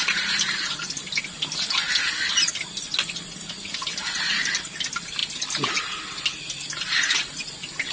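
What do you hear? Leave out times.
Water splashing and trickling in irregular spurts, with a few sharp clicks.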